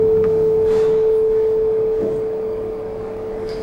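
Classical guitar's final note ringing on as a single clear, steady tone, slowly fading away.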